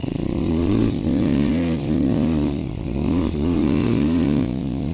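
KTM SX-F 450 single-cylinder four-stroke dirt bike with an Akrapovič exhaust, ridden on a forest trail. After a second of steady running, the revs climb and drop about four times, then settle again near the end.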